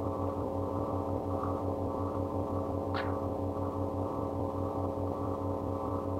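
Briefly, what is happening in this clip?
A steady low hum with several pitched overtones and a fast, even throb in its lowest part.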